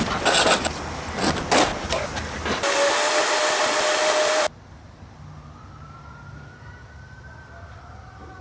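A few scraping strokes, then a shop vacuum running with a steady whine and hiss for about two seconds, cutting off suddenly. After it only a faint hum remains.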